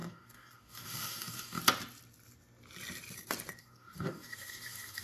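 Shrimp being packed by hand into a glass quart jar: soft rustling and squishing, with a few light clicks against the glass.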